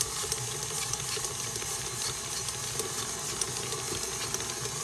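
Electric tilt-head stand mixer running steadily with a low motor hum, its flat beater turning a thick creamed shortening and sugar mixture in a stainless steel bowl.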